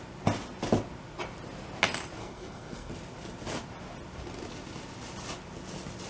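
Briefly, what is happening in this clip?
Hands handling yellow foam cushion pieces at a metal-framed chair: scattered short rustles and knocks.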